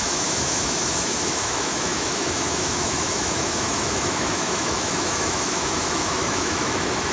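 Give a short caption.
Vegetable spray washing machine running.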